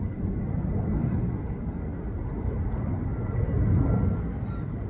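Distant twin-engine jet airliner climbing after takeoff: a steady low rumble of its engines that swells slightly about four seconds in.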